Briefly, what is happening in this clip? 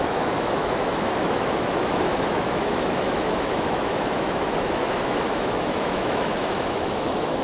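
Gentle ocean surf.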